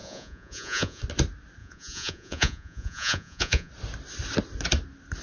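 Trading cards being flipped through by hand: faint, irregular slides and flicks of card stock as each card is moved from the front of the stack to the back.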